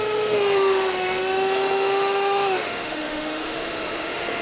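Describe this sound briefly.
Sharp Twin Energy vacuum cleaner's motor running with a steady whine.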